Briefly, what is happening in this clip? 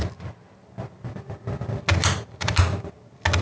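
Kitchen knife chopping red onions on a stone countertop: irregular sharp knocks of the blade striking through onto the stone.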